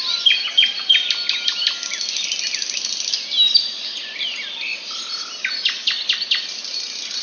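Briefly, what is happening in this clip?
Several wild birds chirping and trilling, with many quick runs of short high notes and a few brief whistles, over a high insect buzz that comes and goes.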